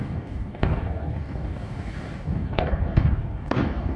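Aerial fireworks shells bursting over a lake, heard as four sharp booms, two close together near the middle and the others about a second in and near the end, each trailing off in an echoing rumble.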